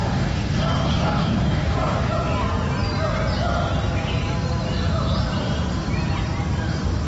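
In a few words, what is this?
bird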